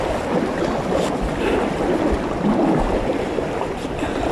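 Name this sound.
water lapping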